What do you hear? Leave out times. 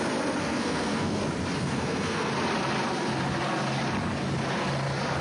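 Twin propeller-driven airplane's engines droning loudly and steadily: a low hum under a rushing noise.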